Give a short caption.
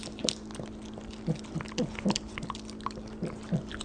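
Italian greyhounds crunching and chewing popcorn, close to the microphone: irregular crisp crunches and smacks of chewing, over a steady low hum.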